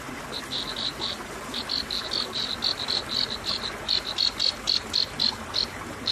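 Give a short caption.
Insect chirping in short, rapid trains of high-pitched pulses.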